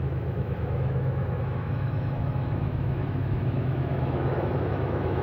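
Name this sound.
train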